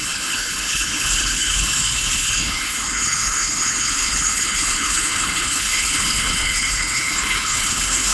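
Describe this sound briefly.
Zipline trolley pulleys running along the steel cable during a ride.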